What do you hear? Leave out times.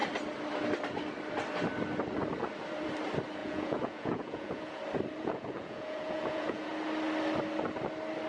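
Two trains running side by side at speed: the rumble and rapid clatter of Rajdhani Express coach wheels over rail joints a few feet away.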